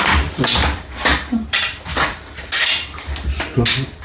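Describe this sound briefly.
Clattering and rustling as a faux-wood venetian blind's headrail and slats are handled and moved, in a series of separate bursts, some with a dull knock underneath.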